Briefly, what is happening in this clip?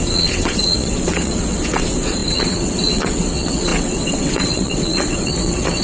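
Crickets and other insects chirring steadily in a high band.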